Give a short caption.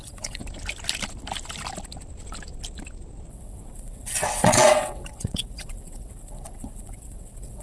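Hands squelching and sloshing raw chicken livers in water in a steel bowl: soft wet squishes and small clicks.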